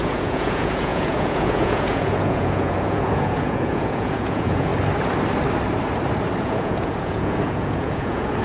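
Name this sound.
harbor ambience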